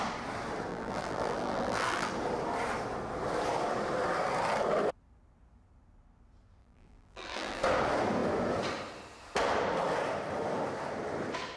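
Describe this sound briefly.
Skateboard wheels rolling over a smooth hard indoor floor, with sharp clacks of the board striking the floor several times.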